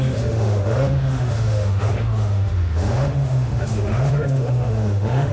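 A car engine running close by and revving up and down repeatedly, with voices mixed in.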